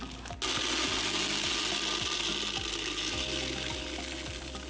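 Malt grains poured from a plastic bag into a plastic bucket: a dense rattling hiss of falling kernels that starts suddenly under a second in and slowly tapers off.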